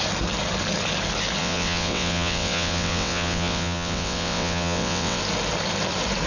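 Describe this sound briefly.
Prawn masala simmering uncovered in a non-stick pan: a steady sizzling, bubbling hiss.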